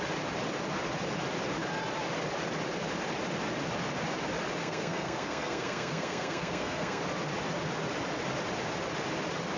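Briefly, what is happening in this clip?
Water rushing steadily down a small rocky cascade in a stream, a constant, even noise of white water pouring over boulders.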